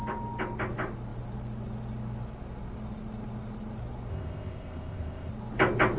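Crickets chirping in an even, pulsing trill over a low steady hum, night ambience. A quick run of taps comes in near the end.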